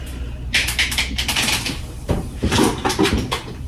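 Light clicking and clattering of kitchen containers being handled and rummaged through, in two bursts: one about a second in and a longer one past the middle.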